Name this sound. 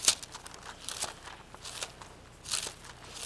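paper pages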